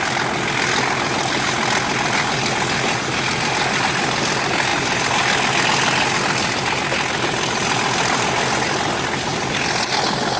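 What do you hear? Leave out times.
Class 37 diesel locomotive's English Electric V12 engine working hard, with a high turbocharger whistle over the engine note.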